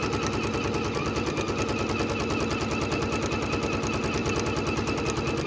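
Electric sewing machine running at a steady speed, its needle stitching through fabric in a rapid, even rhythm.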